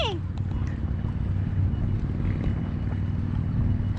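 Wind buffeting the microphone on open water: a steady low rumble with no distinct events.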